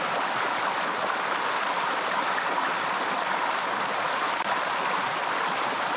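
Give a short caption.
Small rocky stream rushing and splashing over a little cascade in a steady, unbroken flow.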